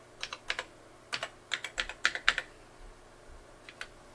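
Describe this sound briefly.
Keys typed on a TRS-80 Model 4 keyboard: short runs of clicks with pauses between, over a faint steady hum.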